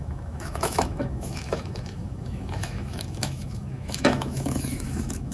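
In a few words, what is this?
packaging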